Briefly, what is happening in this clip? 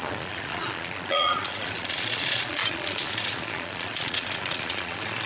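Metal utensil clinking and scraping against a steel pan while turning a flatbread on a gas stove.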